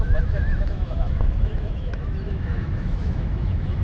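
Outdoor city ambience: a steady low rumble of distant traffic, with bird calls and faint voices of people nearby, busiest in the first second or so.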